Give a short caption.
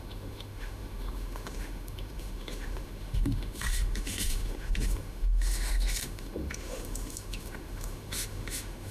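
Fingers scraping and wiping rice off a ceramic plate.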